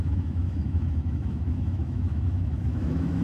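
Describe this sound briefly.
Drag-race car engines running loud at the starting line.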